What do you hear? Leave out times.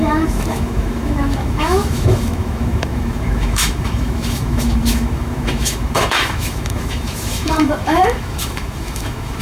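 Nerf blaster firing foam darts.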